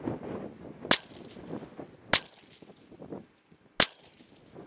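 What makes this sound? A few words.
pistol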